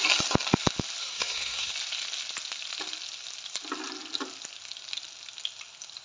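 Oil sizzling in a metal kadhai with a mustard-seed, cumin and curry-leaf tempering, stirred with a spatula. There are a few sharp clicks in the first second, and the sizzle slowly dies down.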